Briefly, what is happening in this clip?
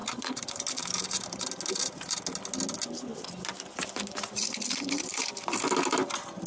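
Hand tools and metal parts clicking and clinking during scooter repair work.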